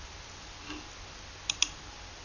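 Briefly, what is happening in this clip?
Computer mouse button clicks.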